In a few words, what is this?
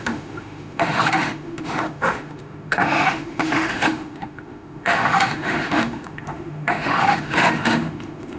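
spoon stirring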